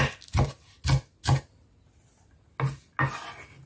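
Kitchen knife chopping spring onion on a wooden cutting board: four crisp chops about two a second, then a pause and two more knocks near the end, the second trailing off in a short scrape.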